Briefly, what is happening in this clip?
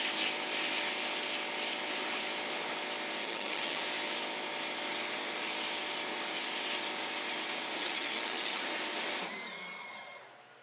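Pressure washer at around 4,200 PSI spraying a high-pressure water jet into a pumpkin's rind to carve it, a loud steady hiss with a steady hum beneath.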